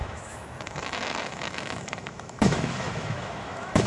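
Aerial fireworks shells bursting: two loud bangs about two and a half seconds in and a second and a half later, each trailing off in a rumbling echo. Scattered light crackling comes before them.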